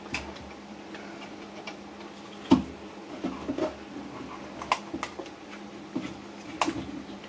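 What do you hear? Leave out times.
Irregular small clicks and taps of hands handling a circuit board and its wires inside a record player's case, over a faint steady hum.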